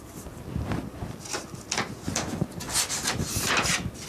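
Handling noises: a knit work glove being pulled on, then light clicks and paper rustling as the printed photo panel is peeled away from its sublimation print, with a longer rustle near the end.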